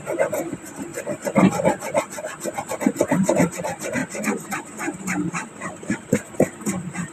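Small white plastic applicator scrubbing a wet cotton shirt over a grease stain, working stain remover into the cloth. It makes faint, quick, irregular scratchy rubbing strokes.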